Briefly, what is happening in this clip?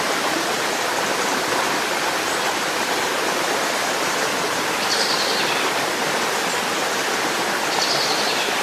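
Forest river flowing, a steady even rush of water. A bird calls now and then over it, about five short falling chirps.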